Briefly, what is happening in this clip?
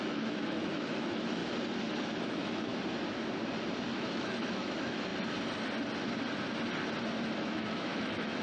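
Boeing 777-300ER jet engines running with a steady, even noise that holds at one level throughout.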